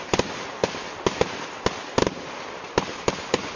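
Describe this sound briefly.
Aerial fireworks: a dense, rapid series of sharp cracks from crackling shells.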